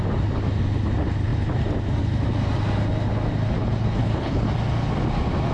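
Motorcycle engine running steadily at cruising speed, a constant low hum under road and wind noise.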